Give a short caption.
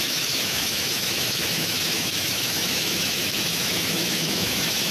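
Hail and heavy rain falling steadily, a dense, even patter on the ground.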